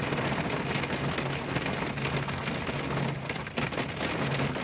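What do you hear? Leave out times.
Rain falling on a car windshield, heard from inside the car: a steady, dense hiss of drops with many small ticks, over a low steady hum.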